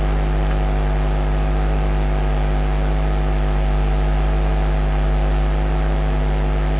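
Steady low electrical mains hum with its buzzing overtones, picked up by the recording setup, over a faint hiss.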